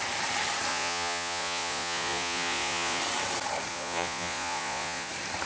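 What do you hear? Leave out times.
Raw mutton pieces sizzling steadily in hot oil with fried onions.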